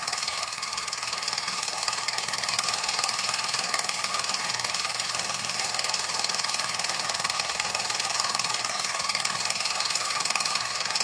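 Film projector running: a steady, rapid mechanical clatter of the film-advance mechanism, with a faint steady tone underneath.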